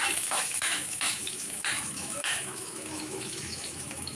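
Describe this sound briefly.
A metal spatula scrapes and clicks against an aluminium wok holding garlic and onion.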